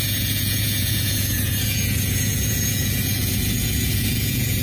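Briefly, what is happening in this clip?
An engine idling steadily: a low, even drone that holds at one pitch throughout.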